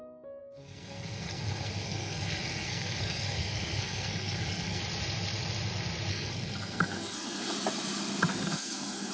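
Marinated oxtail pieces sizzling loudly in hot oil and onions in an aluminium pressure cooker pot, starting about half a second in. From about six and a half seconds in, a metal spoon clicks and scrapes against the pot as the meat is stirred.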